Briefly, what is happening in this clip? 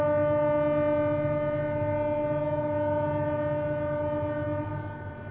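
Ship horns blowing in salute to a newly launched ship.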